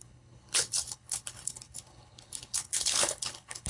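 Foil wrapper of a Yu-Gi-Oh booster pack crinkling and tearing open in the hands, in irregular crackles, busiest around three seconds in.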